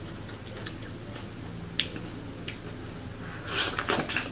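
Close-miked eating of hot food: a faint steady hum, one sharp click about two seconds in, then a cluster of quick breathy mouth sounds near the end as she breathes around a hot bite.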